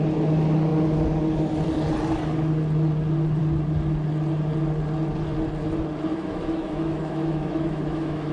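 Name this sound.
engine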